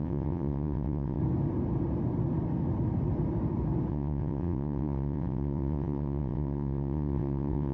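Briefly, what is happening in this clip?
Steady cabin noise inside a Boeing 737-8 MAX during descent: a constant rush of airflow and the drone of its CFM LEAP-1B engines, with a low, even hum beneath it.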